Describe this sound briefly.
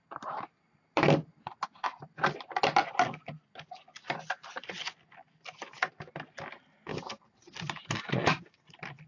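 Retail case packaging being opened by hand: a stiff clear plastic tray and cardboard backing crackling, clicking and rustling in irregular bursts, with a few sharp snaps.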